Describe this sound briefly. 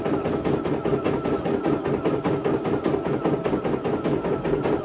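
CNY E900 computerized embroidery machine stitching a design, its needle striking at a rapid, even rate over a steady motor hum.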